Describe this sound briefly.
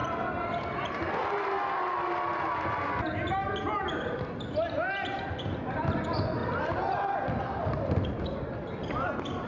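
A basketball bouncing on a gym floor amid many overlapping voices, echoing in a large gymnasium.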